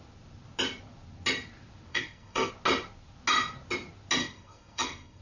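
Metal forks clinking against a plate while picking up scraps of scrambled egg: about nine sharp taps at uneven intervals.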